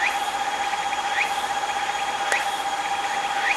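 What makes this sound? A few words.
insect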